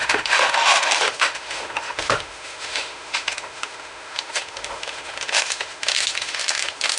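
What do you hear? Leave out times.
Foil trading-card booster packs for the World of Warcraft TCG crinkling as they are pulled from their cardboard display box and turned over in the hands.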